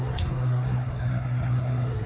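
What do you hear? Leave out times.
Steady low mechanical hum.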